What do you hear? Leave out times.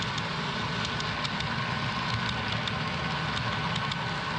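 HO-scale model freight cars rolling along the track: a steady rolling rumble with scattered sharp clicks from the wheels over the rails, and a faint steady whine underneath.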